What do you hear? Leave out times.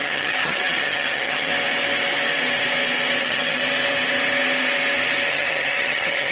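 Monarch 10EE toolroom lathe running steadily on its solid-state inverter variable speed drive: a smooth, even machine hum and whine holding several steady tones.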